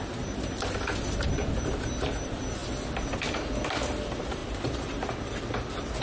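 Hard plastic clicking and knocking as black plastic corner connectors are handled and fitted onto the plastic frame of an Olymplast drawer cabinet. The clicks come irregularly, about ten of them, the sharpest about three and a half seconds in.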